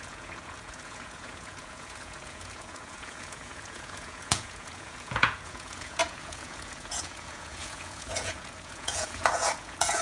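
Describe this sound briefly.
Rice frying with a steady sizzle in a black wok, stirred and tossed with a metal spoon.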